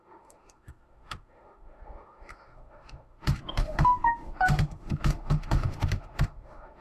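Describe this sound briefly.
Typing on a computer keyboard.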